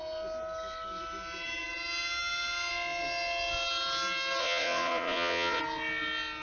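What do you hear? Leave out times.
Electric motor and propeller of a brushless-converted Carl Goldberg Mirage model airplane whining steadily in flight.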